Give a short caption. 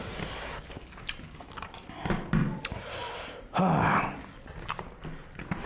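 Eating by hand: fingers mixing rice and curry on plates, with scattered clicks and light knocks of hands and food against the plates and mouth sounds of chewing.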